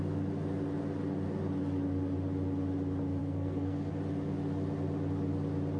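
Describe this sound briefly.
Airboat engine and propeller running steadily with the boat under way: a loud, constant drone.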